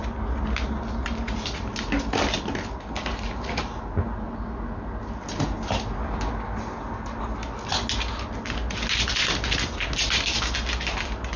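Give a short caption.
Small dogs moving about on a laminate wood floor: irregular sharp clicks and taps.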